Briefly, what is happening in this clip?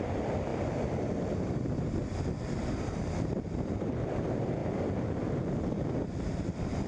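Wind rushing over a wing-mounted camera on a microlight trike in flight, over the steady drone of the trike's engine and pusher propeller.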